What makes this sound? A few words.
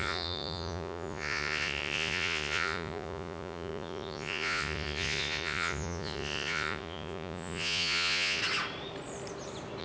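magpie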